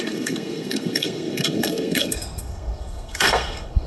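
Light metallic clicking and clinking of a copper brake pipe and small hand tools being handled, with one sharper click about three and a half seconds in.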